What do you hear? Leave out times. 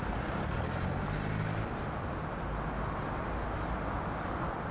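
City street traffic: vehicle engines running and passing over a steady low rumble, with engine notes that rise and fall in pitch a couple of times as vehicles move off or go by.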